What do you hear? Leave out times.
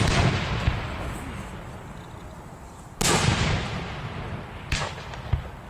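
Aerial firework shells bursting at close range.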